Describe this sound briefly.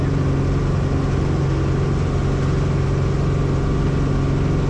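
Light helicopter's engine and rotor running at flight power, heard from inside the cabin as a loud, steady drone with a hiss on top, through lift-off from the pad and the climb away.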